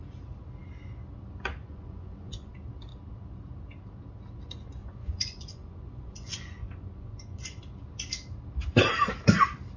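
Scattered light clicks and taps of small Torx screwdrivers being handled over a knife and desk mat, then a louder double cough near the end.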